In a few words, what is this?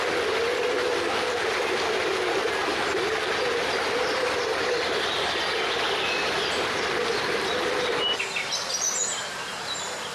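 stream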